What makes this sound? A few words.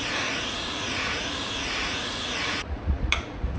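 sewing machine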